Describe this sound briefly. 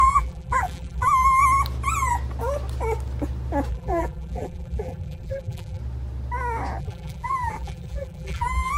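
Very young puppies whimpering and squeaking in their sleep: a string of short, high whines that bend in pitch.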